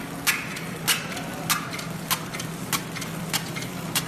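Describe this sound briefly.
Nitrogen-flushing flow-wrap packing machine running after start-up.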